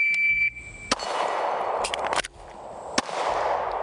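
Shot timer beeps a steady high tone, then a Sig P320 pistol fires one shot with an echoing tail. A few quick metallic clicks of the magazine reload follow, and a second shot comes about three seconds after the beep.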